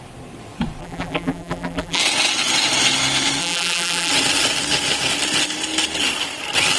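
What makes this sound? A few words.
food chopper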